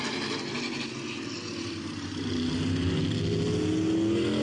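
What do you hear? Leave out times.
A pack of E-mod (modified) race cars running laps at speed.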